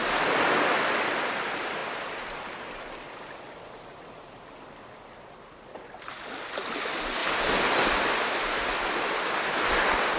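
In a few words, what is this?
ocean waves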